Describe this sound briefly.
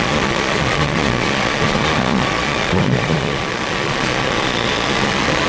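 Inside a moving electric passenger train: the steady rumble of wheels running on the rails.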